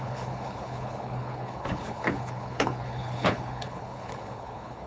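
Light clicks and knocks as hands handle wiring in a boat's molded side compartment: four sharp ones from about two seconds in, the last the loudest, over a steady low hum that fades about four seconds in.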